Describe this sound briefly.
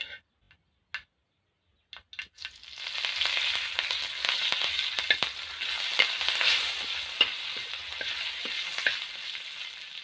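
Tempering in hot oil in an iron kadai: crackling and spitting in scattered bursts as dry red chillies and seeds fry.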